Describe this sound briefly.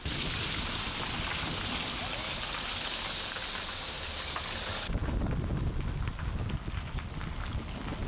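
Wind rushing over the microphone, with tyre and engine noise, from a car driving slowly along a narrow dirt mountain road. The noise changes tone abruptly several times.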